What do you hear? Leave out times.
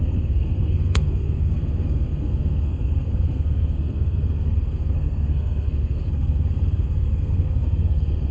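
Freight train rolling across a grade crossing, heard from inside a stopped car as a steady low rumble.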